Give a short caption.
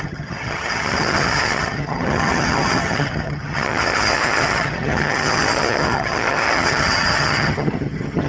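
Wind rushing over the microphone during a downhill ski run, with the hiss of skis sliding on groomed snow.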